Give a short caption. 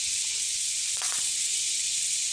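Small hammer tapping on limestone rock to chip out a pyrite nodule.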